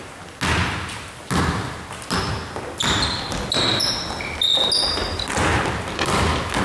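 Basketball bouncing on a hardwood gym floor, roughly once a second, each bounce echoing in the hall. Short sneaker squeaks on the court in the middle and near the end.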